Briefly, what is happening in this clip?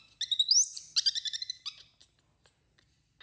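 Baby monkey crying in shrill, high-pitched chirping squeals that come in bouts with short pauses between.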